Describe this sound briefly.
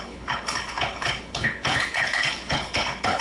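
A small folded paper slip being unfolded by hand.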